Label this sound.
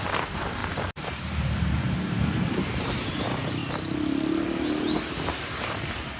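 motorcycle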